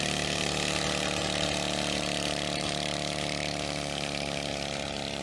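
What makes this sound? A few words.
tractor engine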